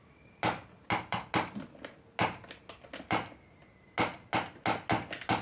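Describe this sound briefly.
Computer mouse clicking over and over, the clicks irregularly spaced.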